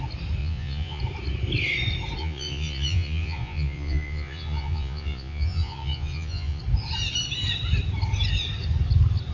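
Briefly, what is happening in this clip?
Outdoor birdsong.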